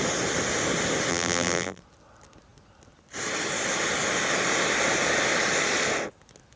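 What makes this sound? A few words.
hiss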